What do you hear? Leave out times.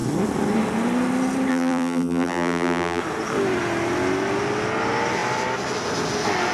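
V8 engines of a Ford Mustang 5.0 GT and a Hemi Dodge Charger at full-throttle acceleration. Engine pitch climbs and falls back with each upshift, over several runs, with a couple of sharp knocks in the later part.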